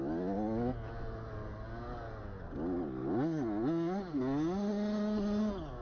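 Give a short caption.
Dirt bike engine revving under the rider, its pitch climbing and dropping several times with throttle and gear changes, with steadier stretches in between.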